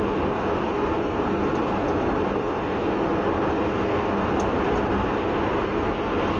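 Steady road noise of a car driving at motorway speed: tyres on the asphalt and the engine's even hum, unchanging throughout.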